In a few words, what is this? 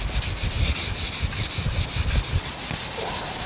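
sandpaper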